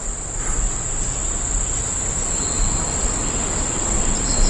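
Insects chirring in a steady, unbroken high-pitched drone, over a low rumble.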